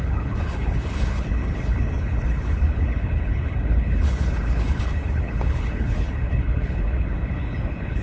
Rhinstraße, Berlin, Germany - Under the pipes - a surreal soundscape as the light fades
Deutschland, 18 December, ~16:00